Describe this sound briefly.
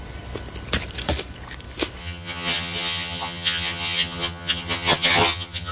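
A person chewing and biting into a salad of noodles, raw cabbage and other vegetables, with wet mouth smacks and crisp crunches at irregular intervals.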